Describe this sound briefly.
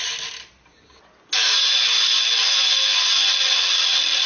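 BMX cassette hub freewheeling as it is spun by hand: its pawls click fast and steadily against the ratchet ring inside the hub.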